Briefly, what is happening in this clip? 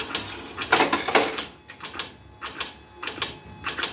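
Homemade automatic revolver-cylinder cigarette-making machine running, filling filter cigarettes with moist kretek tobacco.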